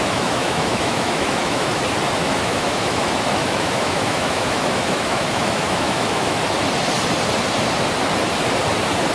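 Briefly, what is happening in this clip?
Steady, even rush of a waterfall about 25 metres high pouring into its pool.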